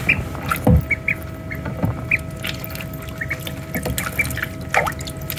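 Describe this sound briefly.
Ducklings peeping and splashing in a shallow tray of water.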